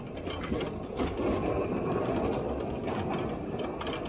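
Narrow-gauge diesel train running at speed: a steady rumble and rattle of the wheels on the track, with many short clicks.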